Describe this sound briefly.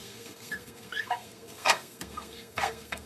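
Kitchen sink work: a quick run of clinks and knocks, like dishes or utensils handled in the sink.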